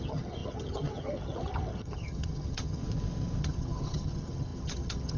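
Chickens clucking faintly in the first couple of seconds, then a scatter of sharp clicks, a few in quick succession near the end.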